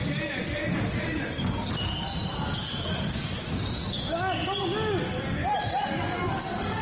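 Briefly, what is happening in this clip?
Basketball game on a hardwood court in a large hall: the ball dribbling, sneakers squeaking on the floor, and players' voices calling out.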